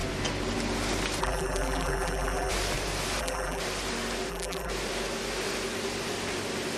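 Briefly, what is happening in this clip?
Steady running of the refrigeration units that keep an ice bar frozen: an even rushing fan noise over a low rumble, with a few faint steady hum tones.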